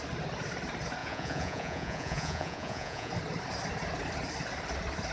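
Steady low rumbling background noise, with a slight swell near the end.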